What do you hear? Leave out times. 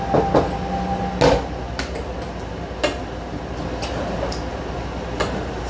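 A fork clinking, tapping and scraping on plates and dishes while a meal of spaghetti is eaten: about ten scattered light clicks and knocks.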